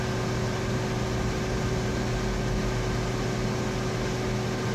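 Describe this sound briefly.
Steady fan and electrical hum: an even hiss with several faint steady tones underneath, unchanging throughout.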